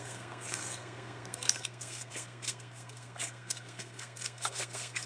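Cookie scoop scraping thick muffin batter out of a metal mixing bowl, its squeeze lever clicking as each scoop is released, repeated several times. A low steady hum runs underneath.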